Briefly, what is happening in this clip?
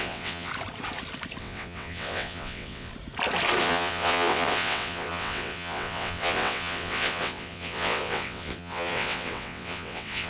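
Shallow muddy water splashing and sloshing as hands grope through it and bare feet wade in a flooded field channel, louder in several spells, over a steady low rumble of wind on the microphone.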